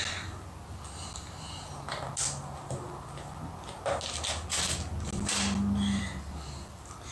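Small plastic LEGO pieces being handled and pressed onto a baseplate: faint scattered clicks, with a few sharper clicks in the middle.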